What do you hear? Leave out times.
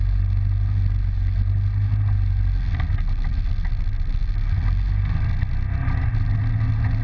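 ATV engine running steadily under throttle on a dirt trail.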